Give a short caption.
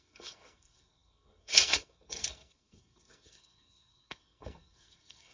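Handling noise: about ten irregular sharp clicks and knocks.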